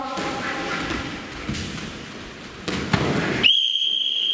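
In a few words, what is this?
signal tone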